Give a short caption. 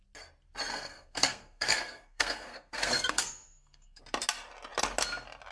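Electric meat grinder running and crushing glass marbles: a dense, rapid crackle of breaking glass over the motor's steady hum.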